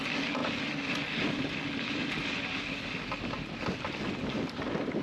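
Vehicle engine running steadily at low speed along a rough trail, with scattered clicks and knocks and wind buffeting the microphone.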